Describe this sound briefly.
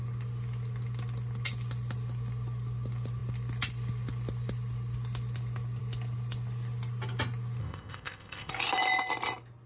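Eggs frying under a glass lid.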